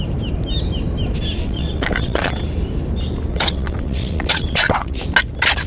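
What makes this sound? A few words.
plastic box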